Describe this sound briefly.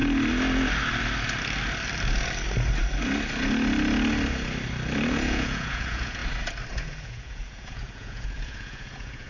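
Dirt bike engine running while riding, with a steady rush of wind and rattle of the bike.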